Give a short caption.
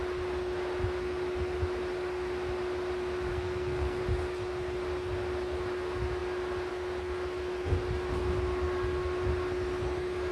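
Inside a light-rail train car: a steady, pure electrical hum over a low rumble and noise.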